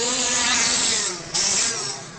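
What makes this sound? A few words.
RC car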